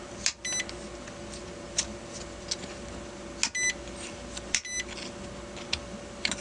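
Rotary range switch of a Uni-T UT61E multimeter clicking through its detents as it is turned, its contacts freshly cleaned of corrosion. The meter gives three short high beeps as the switch lands on new ranges, each with a sharp click, with fainter ticks from the switch in between.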